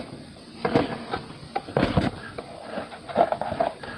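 Cardboard toy box handled and turned over in the hands: soft, scattered taps and rubs of the card against fingers.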